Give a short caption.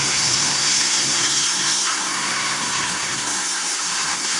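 Oxy-fuel flame-cutting torch on a CNC cutting machine hissing steadily as its oxygen jet burns through 20 mm mild steel plate.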